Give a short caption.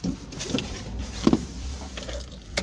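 Car engine running, heard from inside the cabin, with a steady hum as the car pulls up and idles.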